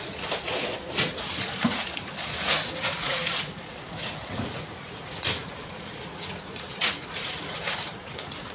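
Rustling and light clattering of packaged goods and plastic sachet strips being handled, with two sharp clicks, about five and a half and seven seconds in.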